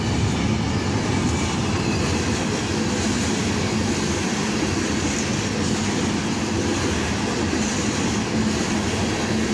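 Florida East Coast Railway freight train rolling past close by, a long string of tank cars, its wheels running steadily and loudly on the rails.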